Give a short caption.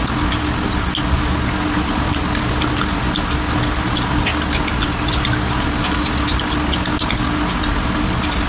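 Close-up mukbang eating sounds from fried chicken: chewing with many small, irregular crunches and wet clicks, and the chicken being pulled apart and handled. A faint steady hum sits underneath.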